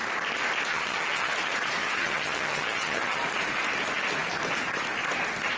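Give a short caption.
Audience applauding.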